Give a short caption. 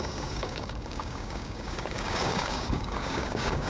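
Junk being shifted by hand in a packed dumpster: cardboard signs, plastic and thin metal rods rustling and knocking together in irregular scrapes and clatters.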